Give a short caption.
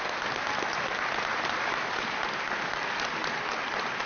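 Audience applause: many people clapping together, starting suddenly and holding steady.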